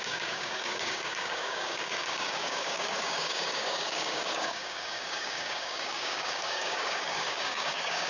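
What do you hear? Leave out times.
Ride-on scale GE23 locomotive running past on miniature railway track: a steady engine sound from its installed Phoenix sound system.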